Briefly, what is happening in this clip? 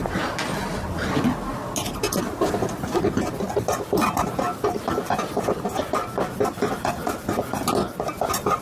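Stainless-steel toilet roll holder clinking and clicking against its wall mount and screws while a screwdriver works on it.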